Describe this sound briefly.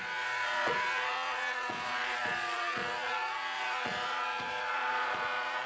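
Electric power tool motor running steadily at a whine.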